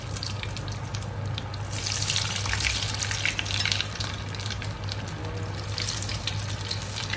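Frozen french fries deep-frying in hot oil: a dense, steady crackling sizzle of bubbling oil.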